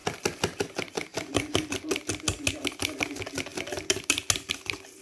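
A spoon stirring thick chocolate cookie dough in a stainless steel mixing bowl: a rapid clatter of the spoon against the bowl, about seven strokes a second, thinning out near the end.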